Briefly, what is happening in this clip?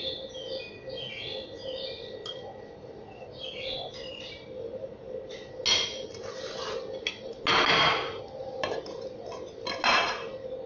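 A metal fork clinking against a glass serving bowl and a metal mixing bowl as noodle salad is dished out.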